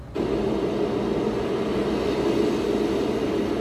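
Amazon Echo Spot's built-in speaker starting to play a streamed Amazon Prime video's soundtrack: a steady, noisy drone that comes in suddenly about half a second in.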